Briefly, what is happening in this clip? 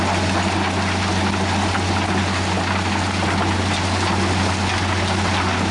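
Matisa R 21 ballast regulator at work: its diesel engine runs with a steady low hum under a continuous hiss and rattle of ballast stones being ploughed and swept.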